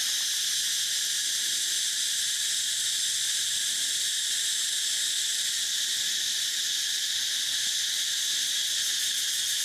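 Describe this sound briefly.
Steady high-pitched drone of a forest insect chorus.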